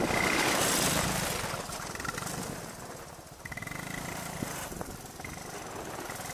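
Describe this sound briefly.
A Honda ATC185S three-wheeler's single-cylinder four-stroke engine revving and running on a gravel drive.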